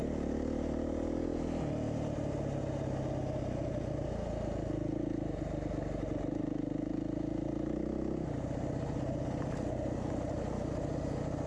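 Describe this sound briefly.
2022 Beta 390 RR-S enduro motorcycle's single-cylinder four-stroke engine running under way, its pitch stepping up and down several times with throttle and gear changes.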